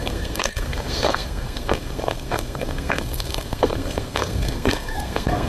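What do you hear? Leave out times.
Close-miked chewing and biting: irregular crunches, clicks and wet mouth sounds of a person eating vegetables and rice.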